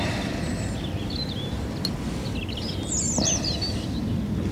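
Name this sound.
fishing reel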